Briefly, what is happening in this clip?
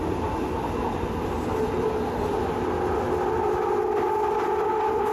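London Underground 2009 Stock Victoria line train running in the tunnel, heard from inside the carriage.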